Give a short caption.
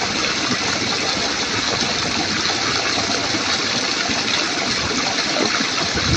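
Steady rush of running water.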